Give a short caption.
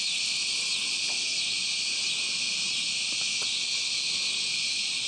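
Steady, high-pitched chorus of insects.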